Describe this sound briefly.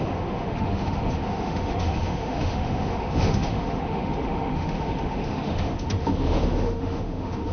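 Ikarus 415 city bus under way, its DAF LT 160 straight-six diesel and ZF 4HP 500 automatic gearbox running with a loud whine.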